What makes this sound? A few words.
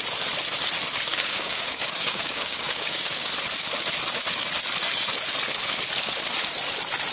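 gushing water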